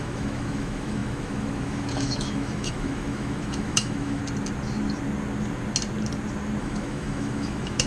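A few light metal clicks and clinks as the cylinder and cylinder head of a two-stroke motorized-bicycle engine kit are handled and fitted together by hand, the sharpest about halfway through. A steady low hum runs underneath.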